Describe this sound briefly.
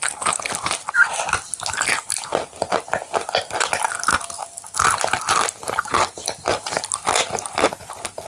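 Close-miked eating: a cookie-like food coated in a thick paste being bitten and chewed, with many sharp crackles and clicks.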